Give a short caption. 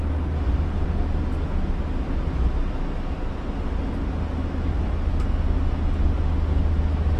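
Osaka Monorail train running along its concrete guideway beam on rubber tyres, heard from inside the front cab.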